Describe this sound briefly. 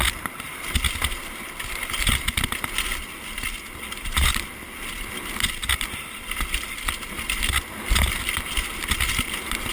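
Downhill mountain bike ridden fast over a rough, leaf-covered dirt trail: a steady rush of tyre and wind noise broken by frequent rattles and knocks as the bike hits bumps and roots.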